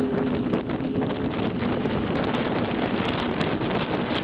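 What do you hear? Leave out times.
Steady wind buffeting on an action camera's microphone while riding a mountain bike on a paved road, with tyre noise and short clicks and rattles from the bike.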